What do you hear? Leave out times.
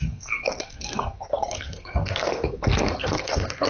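Close-miked chewing of a mouthful of shawarma.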